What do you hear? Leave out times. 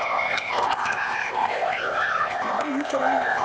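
Trackside crowd cheering and shouting for runners finishing a 1600 m race, many voices overlapping without a break.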